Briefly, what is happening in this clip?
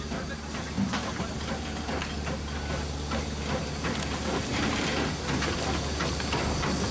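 Small steam tank locomotive getting under way and passing close, steam hissing and its exhaust chuffing; the chuffs come thicker and louder as it draws near.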